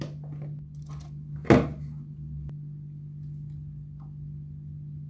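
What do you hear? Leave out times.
Kitchen handling sounds: soft scrapes and light taps as whipped cream is scraped from a plastic bowl into a cake tin and the layers are assembled.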